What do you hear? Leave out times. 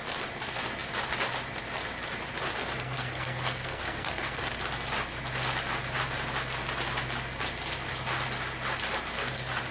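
Hot oil crackling and hissing steadily in a pot on a propane fryer burner, with a low hum that cuts in and out.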